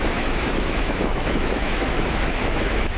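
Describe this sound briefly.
Waterfall pouring into a rocky pool.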